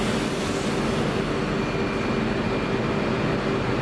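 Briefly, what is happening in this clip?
Diesel multiple unit idling at the platform.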